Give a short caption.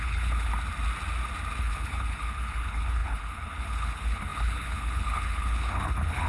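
Wind rushing over the microphone of a camera mounted on a hang glider in flight, a steady rush with heavy low buffeting.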